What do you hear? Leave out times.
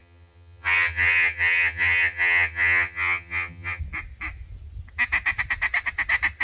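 Rich-N-Tone (RNT) Micro Hen duck call blown in strings of rapid, reedy quacks, each string starting loud and tapering off.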